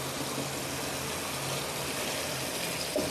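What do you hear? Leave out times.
Thick tomato and bell pepper sauce simmering gently in a frying pan, a faint steady bubbling.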